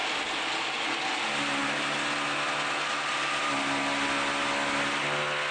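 Electric chaff cutter running and chopping fodder stalks: a loud, steady whirring and chopping noise. A low droning hum joins it about one and a half seconds in and fades near the end.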